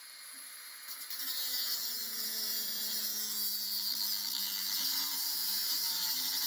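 Handheld rotary tool with a small abrasive cut-off wheel cutting through a long steel screw: a steady motor whine that becomes a loud, harsh grinding hiss when the wheel bites into the metal about a second in, the motor's pitch sagging slightly under the load.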